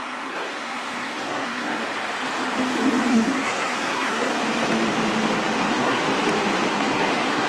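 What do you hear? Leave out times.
Sound-fitted N gauge GWR Castle class model steam locomotive running with its train, its DCC sound decoder playing steam running sounds over the rumble of wheels on track.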